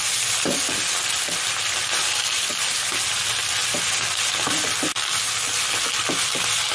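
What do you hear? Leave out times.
Napa cabbage and pork belly sizzling in hot oil in a wok over high heat, stir-fried with a wooden spatula that knocks and scrapes against the pan now and then.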